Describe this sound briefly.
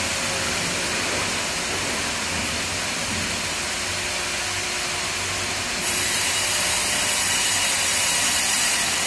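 Fimaksan FI.120 tandem band sawmill and its log carriage running: steady loud machine noise.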